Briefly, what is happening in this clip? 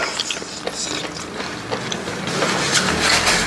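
Close-up eating sounds as pork backbone meat is gnawed off the bone: wet chewing and lip smacking.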